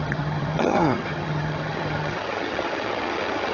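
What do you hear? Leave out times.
A man's imitation bear call.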